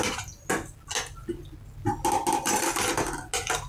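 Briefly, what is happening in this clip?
A stainless steel slotted spoon scraping and knocking against a steel bowl while small raw mangoes are scooped out of their salt-and-turmeric brine and dropped into a metal mesh strainer.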